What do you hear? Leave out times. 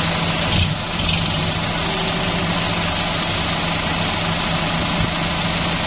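Dump truck's diesel engine idling steadily.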